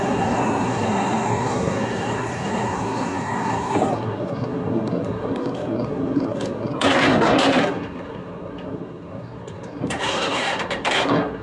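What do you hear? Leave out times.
MAXON TE-33 Tuk-A-Way truck liftgate in operation: its electric hydraulic pump motor runs with a steady whine in three long spells.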